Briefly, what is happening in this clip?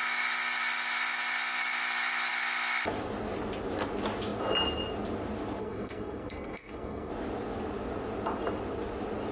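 Mini milling machine face-milling a hot-rolled mild steel bar to clean up and square its sides, a steady machine hum of several tones.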